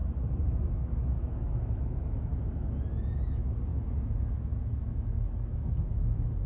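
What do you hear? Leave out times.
Steady road and engine rumble heard inside the cabin of a car moving at road speed.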